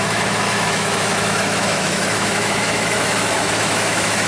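Crawler dozer's diesel engine running with a steady drone as the machine tracks slowly past. One of its bottom rollers is squeaking pretty bad, which may be the worn-out track rails rubbing on it.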